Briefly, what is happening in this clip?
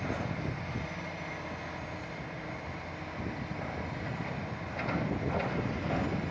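Hitachi ZX450 long-reach excavator running as it works its long stick underwater.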